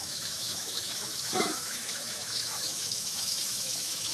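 A man's short muffled vocal sound, about one and a half seconds in, as he bites into a very hot fried frog leg, over a steady hiss.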